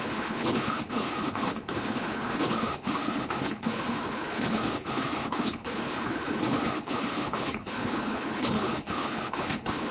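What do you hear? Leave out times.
Printer working through a print job.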